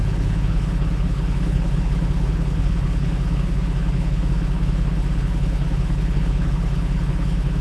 Sound effects > Vehicles
Van Engine Start then Idle
Door close, engine start, then idle of 2018 Ford Transit 11 Passenger Van (US). Recorded with Zoom H1e using onboard mics sitting on short tripod near the vehicle.